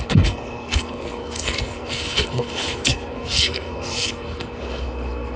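A Great Dane puppy bumping and brushing against the phone's microphone. There is a thump just after the start, then scattered short scuffing and rubbing noises.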